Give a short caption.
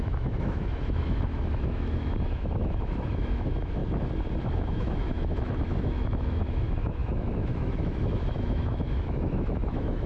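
Motorcycle being ridden: its engine runs under heavy wind rush on the microphone, the engine pitch shifting a little now and then.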